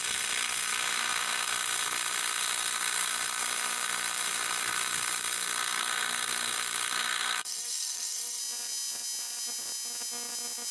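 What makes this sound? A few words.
welding arc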